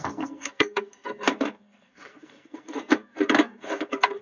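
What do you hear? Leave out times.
Irregular metallic clicks and clinks of hand tools (spanner and socket ratchet) loosening the nuts and bolts on a Boxford lathe's motor drive unit.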